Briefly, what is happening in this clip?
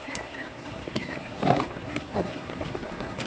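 A metal spoon stirring damp chicken mash of grains and seeds in a plastic bowl: irregular clicks and scrapes of the spoon against the bowl and through the feed.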